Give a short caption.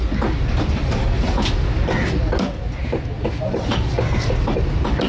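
Large knife chopping through a catla into steak slices on a wooden chopping block.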